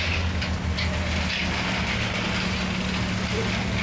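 A large engine idling with a steady low hum. Short rushing bursts sound over it at the start and again about one and a half seconds in.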